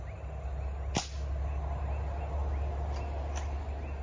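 A single sharp crack about a second in, the loudest sound here. Behind it are a steady low rumble and short chirps repeating about twice a second.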